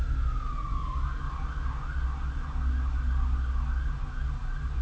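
A siren wailing: one tone that slides down, swings back up about a second in and then holds, over a steady low rumble.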